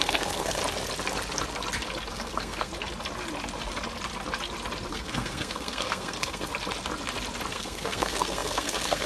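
Hot oil in a deep fryer sizzling and crackling steadily around battered catfish and tilapia fillets, with a dense patter of tiny pops.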